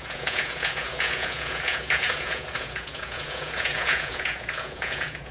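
White chocolate chips poured from a tub into a plastic mixing bowl on a kitchen scale: a continuous dense run of small hard ticks as the chips land.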